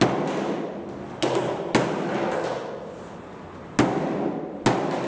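Hammer blows on an OUKITEL K4000 Lite smartphone lying on a wooden table: five sharp strikes, two close together about a second in and two more near the end, each ringing on for about a second.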